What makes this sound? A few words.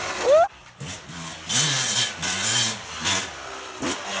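dirt bike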